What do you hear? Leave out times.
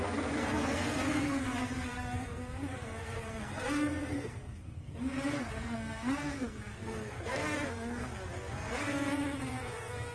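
Racing-size quadcopter, an MJX Bugs 2C rebuilt on a ZMR250 carbon frame, buzzing overhead as its motors and propellers whine.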